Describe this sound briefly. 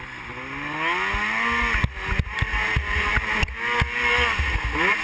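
Snowmobile engine running under the rider, its pitch climbing and falling again and again as the throttle is opened and eased off.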